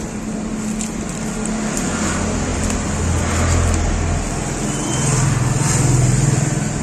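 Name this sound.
background noise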